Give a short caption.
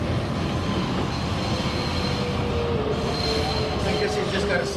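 Kawasaki R110A subway train running on elevated track: a steady rumble and wheel clatter.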